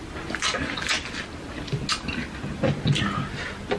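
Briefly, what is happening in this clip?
A metal spoon clinking and scraping against a glass mixing bowl of whipped cream.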